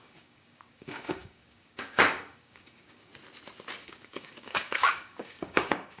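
Serrated kitchen knife slitting the seal stickers on a cardboard phone box: a few short scraping, tearing strokes, the loudest about two seconds in, then several more in quick succession near the end.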